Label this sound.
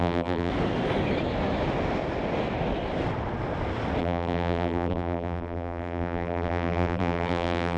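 wind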